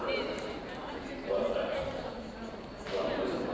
cologne, deutz, fair entrance hall, art cologne
Cologne, Germany